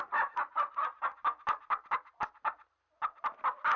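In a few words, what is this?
chicken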